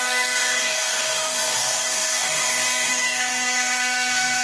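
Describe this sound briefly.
CNC router spindle milling laminate flooring, a steady whine of several tones mixed with a vacuum cleaner running with its nozzle held at the cutter to pick up the chips.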